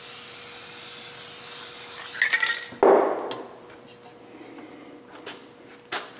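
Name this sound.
spray can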